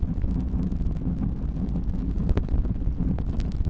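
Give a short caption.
Steady wind buffeting the microphone of a moving bicycle rider, a heavy low rumble, with a few sharp clicks scattered through it.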